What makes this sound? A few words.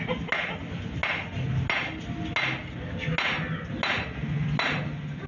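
hammering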